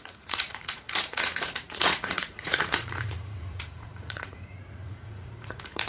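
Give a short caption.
Plastic packaging pouch crinkling and crackling as it is handled and opened, with taps and clicks of cardboard box handling.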